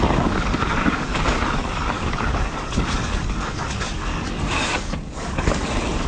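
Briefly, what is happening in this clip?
Mountain bike riding a muddy, snowy trail: a steady rushing noise of the ride.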